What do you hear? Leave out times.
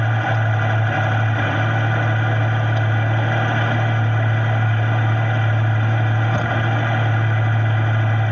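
Off-road vehicle engine idling steadily, a constant low hum that stays level throughout.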